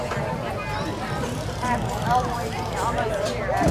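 Indistinct talking from several people at once, spectators' and players' voices overlapping without clear words.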